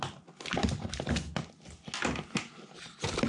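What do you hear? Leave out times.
Two kittens scuffling in and against a cardboard box.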